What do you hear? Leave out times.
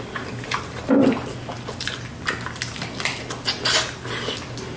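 Close-miked eating of fried chicken wings: wet chewing and lip smacking with scattered small clicks and a few short thumps.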